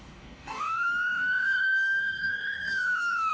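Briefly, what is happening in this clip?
Fire engine siren on a slow wail: each cycle rises quickly, holds briefly.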